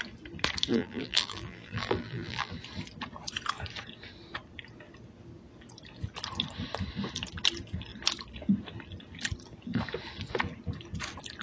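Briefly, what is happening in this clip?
A person chewing macaroni and cheese, with many small, irregular mouth clicks throughout.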